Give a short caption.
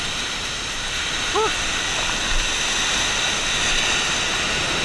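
Rough sea surf breaking and churning against a rocky shore, a steady rushing wash.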